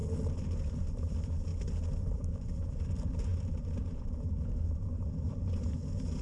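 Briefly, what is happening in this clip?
Wind buffeting a bike-mounted action camera's microphone as a cyclocross bike is ridden along a wet, slushy course, a steady low roar mixed with the bike's rolling noise.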